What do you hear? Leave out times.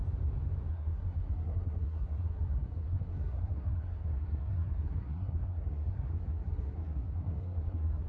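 Steady low rumble of a CSX freight train rolling past.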